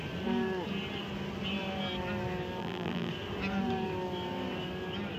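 A large herd of wildebeest calling, with many overlapping grunting calls over a steady, dense rumble of the moving herd.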